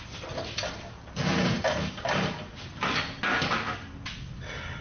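Clanks and scraping of a steel bandsaw stand on casters being tipped, shifted and set down on a concrete floor, in several uneven bursts, the loudest a little past the middle.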